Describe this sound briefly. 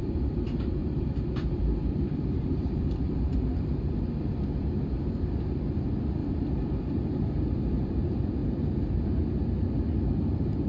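Steady cabin noise inside an Airbus A320-214 in flight: a low rumble of airflow and its CFM56 engines, with a few faint clicks.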